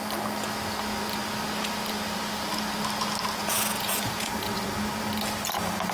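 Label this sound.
keyboard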